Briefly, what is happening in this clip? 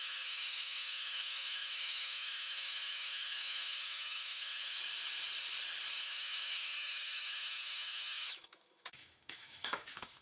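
Soft dabbing taps and paper rustles.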